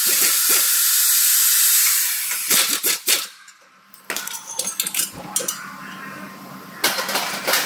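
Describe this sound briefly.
Body-shop work noise over several edits: stretches of high hissing with sharp metal knocks and clicks.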